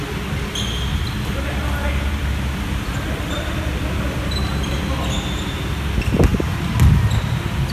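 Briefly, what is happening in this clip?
A basketball bouncing and being dribbled on a hardwood gym floor, with irregular thuds that echo in a large hall.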